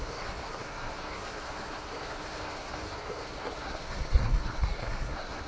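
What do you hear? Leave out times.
Shallow stream water rushing steadily over rocks close to the microphone.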